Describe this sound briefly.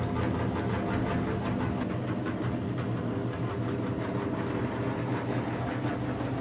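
Belt-driven meat grinder running steadily, its motor and auger giving a constant mechanical hum with a fast, even rattle while it grinds jelly.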